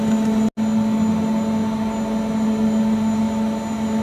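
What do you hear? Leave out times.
Fully automatic wire cut, strip and crimp machine (J.A.M. CPR-ZERO-ST-WP) cycling.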